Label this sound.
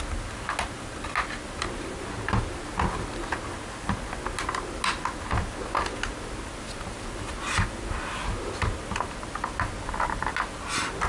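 plastic casing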